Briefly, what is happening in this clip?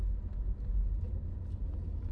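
Honda BR-V cabin noise while driving: a steady low rumble of engine and tyres on the road.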